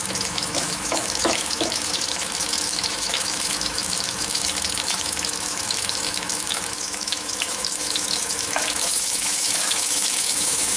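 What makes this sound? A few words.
frying food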